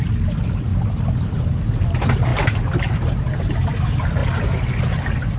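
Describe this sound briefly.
Steady low rumble of wind on the microphone, with small waves lapping and splashing against rocks now and then.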